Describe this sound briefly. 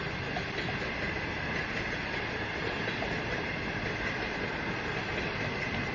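A locomotive-hauled passenger train's coaches rolling past at close range, the wheels running over the rails with a steady rumble and a thin, steady high-pitched ringing tone.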